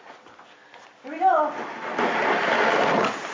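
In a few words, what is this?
sled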